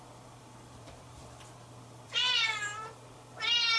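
Siamese kitten meowing twice, two drawn-out calls about a second apart, the second slightly falling in pitch. The kitten is calling out impatiently for its owner, who has left the room.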